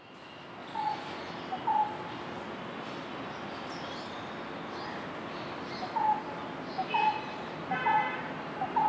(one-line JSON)
{"title": "West End Colony, Block A, Moti Bagh, New Delhi, Delhi, India - 07 West End", "date": "2016-01-26 17:56:00", "description": "The calm ambiance of a West End Colony with planes flying above it.\nZoom H2n + Soundman OKM", "latitude": "28.57", "longitude": "77.16", "altitude": "246", "timezone": "Asia/Kolkata"}